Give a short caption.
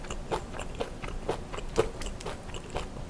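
Close-miked eating of spicy boneless chicken feet in broth: wet chewing with many small clicks and crunches.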